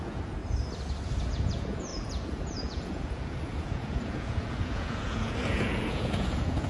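City street ambience: a low traffic rumble with wind buffeting the microphone. A few short, high, falling chirps come between about a half and two and a half seconds in, and a hiss swells and fades around five and a half seconds in.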